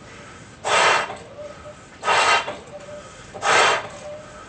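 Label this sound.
breathing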